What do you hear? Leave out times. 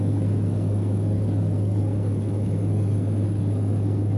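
Cabin noise of a small airliner in flight: the steady drone of its engines and propellers with a strong constant low hum under a rushing airflow noise.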